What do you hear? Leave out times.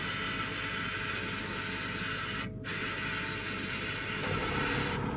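Blast gun in an abrasive-blasting cabinet hissing steadily as it strips old paint from a cast bell part.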